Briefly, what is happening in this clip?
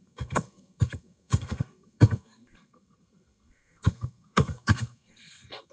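Computer keyboard keys tapped one at a time in irregular clusters while a password is typed in, deleted and typed again.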